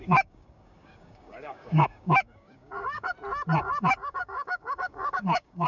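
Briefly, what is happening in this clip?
Goose honking.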